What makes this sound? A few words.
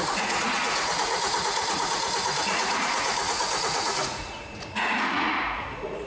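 engine starter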